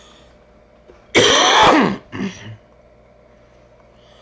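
A man coughing: one loud, harsh cough about a second in, followed by two short, weaker coughs.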